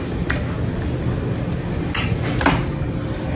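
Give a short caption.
Metal spoon clinking against a ceramic dish.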